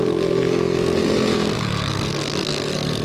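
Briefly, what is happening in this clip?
Yamaha NMAX 155 scooter's single-cylinder engine running under way.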